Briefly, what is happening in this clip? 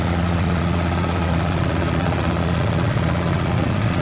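The engine of a 4LZ-1.0 mini crawler combine harvester idles steadily.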